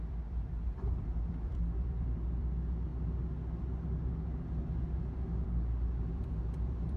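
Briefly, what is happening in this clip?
Steady low rumble of a car driving at road speed, heard inside the cabin.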